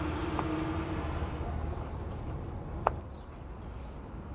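Steady low background rumble of outdoor ambience, with a single short click about three seconds in.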